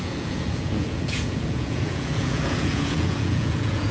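Steady low rumble of nearby road traffic, with a brief crisp rustle about a second in.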